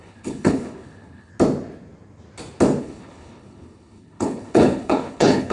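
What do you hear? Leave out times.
A hammer driving a nail into a wall.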